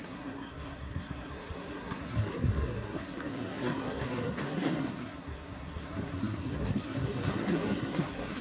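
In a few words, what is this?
wind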